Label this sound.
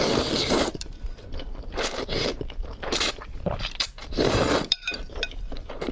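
eating noodles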